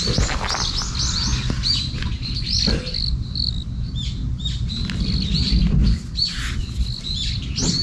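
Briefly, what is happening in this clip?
Outdoor ambience of many short, high chirps repeating throughout, from birds or insects in the greenery. A few dull thumps sound close to the microphone.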